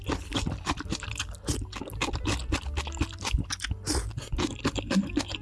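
Close-miked eating of spicy ramen noodles: a rapid run of wet slurps, lip smacks and chewing.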